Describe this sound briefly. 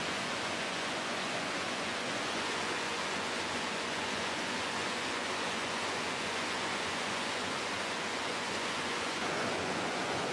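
Waterfall: white water cascading down rock slabs into a pool, a loud, steady rush of water.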